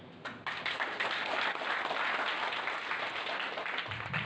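Audience applauding: many people clapping, starting suddenly about half a second in.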